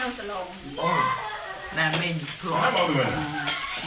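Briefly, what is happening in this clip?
People talking quietly, the words unclear, over a steady hiss.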